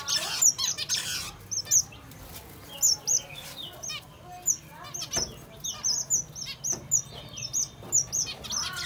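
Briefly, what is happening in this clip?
Zebra finches calling.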